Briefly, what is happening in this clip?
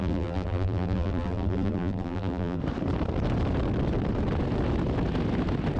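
Steady rush of wind on the microphone of a bass boat under way, with the outboard motor and the hull on the water underneath.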